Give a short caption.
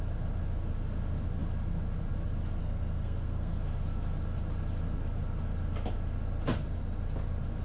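Mercedes-Benz OF 917 bus's four-cylinder diesel engine idling steadily, heard from the driver's cab, with a deep, even drone and a few light clicks.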